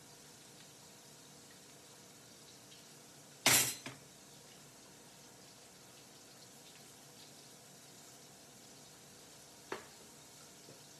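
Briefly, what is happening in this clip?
Kitchenware clatter while cooking.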